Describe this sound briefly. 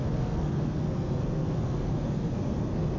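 A SEAT Leon accelerating flat out at very high motorway speed, heard from inside the cabin. The engine note climbs slowly and steadily while wind and tyre rush grows until it largely covers the engine.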